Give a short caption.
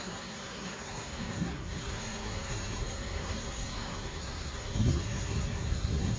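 DJI Mavic Pro quadcopter's propellers whining in flight, the pitch of the tones shifting up and down as it manoeuvres and comes down low over the grass.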